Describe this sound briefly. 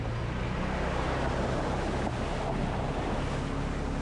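ATV engine running while under way, its pitch shifting up and down a few times with the throttle, with wind rushing over the microphone.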